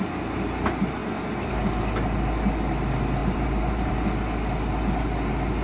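Tour boat's engine running steadily while under way, a constant low hum with wind and water noise over it. The engine hum drops lower about one and a half seconds in.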